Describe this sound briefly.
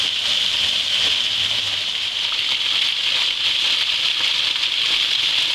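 Wet-weather waterfall spilling over the lip of a rock overhang and splashing onto the rocks below: a steady, loud rush of falling water.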